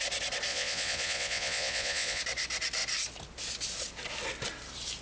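Hand wet sanding of a primed plastic motorcycle side cover with 600-grit paper, smoothing high spots before another coat of primer. Quick, even back-and-forth strokes stop about two and a half seconds in, followed by a few softer, scattered rubs.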